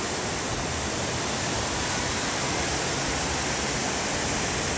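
Surf washing onto a sandy beach, a steady rushing noise, with two short sharp clicks just after the start.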